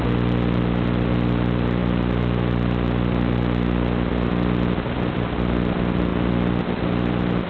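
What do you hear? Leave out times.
Loud steady static hiss from an analog FPV video receiver's audio channel.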